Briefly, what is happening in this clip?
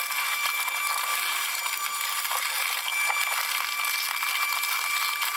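Twin-shaft industrial shredder tearing up a car body: a dense, steady crackle of metal crunching and grinding under a constant high whine. The sound is thin, with no bass.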